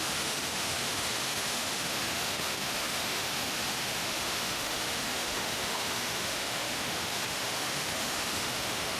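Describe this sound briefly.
Heavy rain shower pouring down onto canal water, a dense, even hiss of countless drops.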